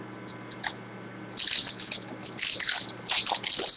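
Foil wrapper of a trading-card pack crinkling as it is handled and opened. A few faint clicks come first, then a rapid, dense run of crackles starts about one and a half seconds in.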